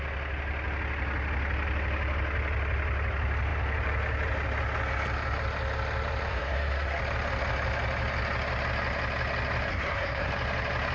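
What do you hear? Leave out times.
Diesel engine of a 2007 Volvo day cab truck tractor idling steadily, a red Cummins engine under the tilted hood.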